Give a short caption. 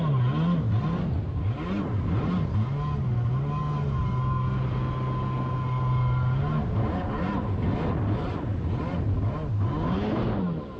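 1997 Yamaha Superjet stand-up jet ski's two-stroke engine with a factory-mod B pipe, revving up and down again and again as the throttle is worked through tight turns.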